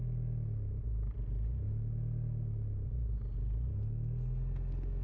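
Turbocharged LS-VTEC four-cylinder engine of an Acura Integra running rough, its idle rising and sagging in slow waves about every two seconds. It runs badly with the vacuum line plugged in, which the owner puts down to a tune made with that line unplugged.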